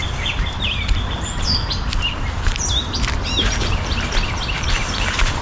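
Birds chirping, a string of short whistled calls that slide up and down in pitch, over a steady low rumble.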